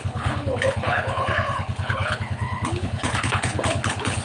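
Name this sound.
fork whisking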